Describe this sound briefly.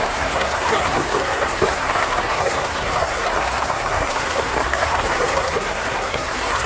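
Small rocky stream flowing over and between boulders in little cascades: a steady rush of water with many small splashes.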